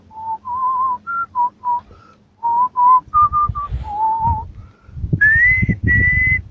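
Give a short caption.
A person whistling a slow tune.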